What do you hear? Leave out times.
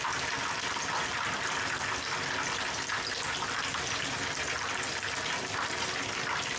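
Battered shrimp tempura frying in hot oil in a small frying pan: a steady, dense sizzle full of fine crackles.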